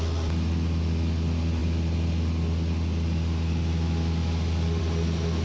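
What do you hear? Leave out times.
Cessna single-engine light aircraft's piston engine and propeller droning steadily in flight, heard from inside the cabin: a strong low hum with steady tones above it and a rushing hiss of airflow.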